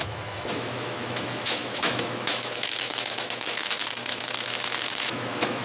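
Conveyor and packaging machinery: a steady low hum with a few separate clicks, then a fast, dense run of clicking and rattling from about halfway through that stops abruptly near the end.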